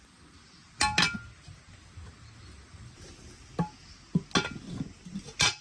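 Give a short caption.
A series of clinks and knocks of cookware, dishes and utensils handled during cooking.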